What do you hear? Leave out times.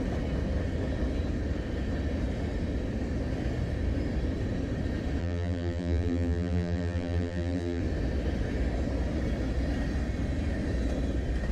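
A long freight train of empty open-top trash gondolas rolling steadily past, its steel wheels rumbling on the rails. A faint, steady high ring sits over the rumble.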